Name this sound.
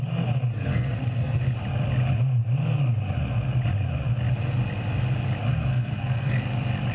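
motorcycle engine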